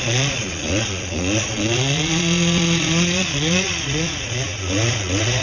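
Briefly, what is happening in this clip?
Chainsaw cutting into the trunk of a Siberian elm, its engine pitch wavering up and down under load.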